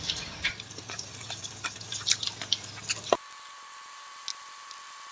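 Battered chicken pieces frying in hot oil in a wok: scattered crackles and pops from the oil. A little past halfway the sound thins abruptly to a faint steady high tone with only occasional pops.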